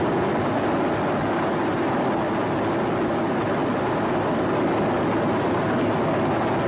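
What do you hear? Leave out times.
Loud, steady engine drone mixed with a rushing noise, with no letup or change.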